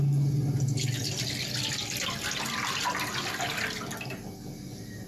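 Full-cream milk poured from a plastic bowl into a non-stick pan, splashing steadily and fading out about four and a half seconds in. A low hum sounds in the first second.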